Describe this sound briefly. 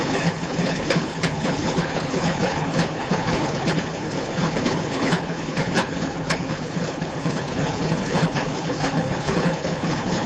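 Stainless-steel potato peeling machine running: a steady motor hum under a constant loud rattle of potatoes tumbling and knocking against the drum, with many sharp knocks, and water running into the drum.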